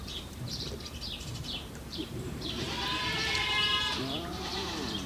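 Lion cub calling twice: a long wavering cry about two and a half seconds in, then a shorter cry that rises and falls in pitch.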